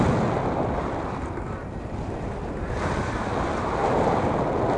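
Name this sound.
wind noise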